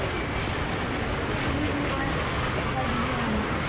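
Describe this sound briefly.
Steady outdoor background noise on an old camcorder recording: a constant rush with faint voices in it.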